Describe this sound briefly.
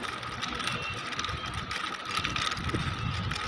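Hoist machinery of a construction suspended platform running on its wire ropes.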